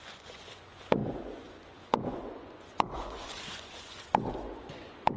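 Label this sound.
hammer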